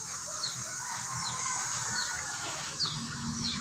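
A small bird chirping over and over: short, high, falling chirps about every half second to a second, faint behind a low background hiss.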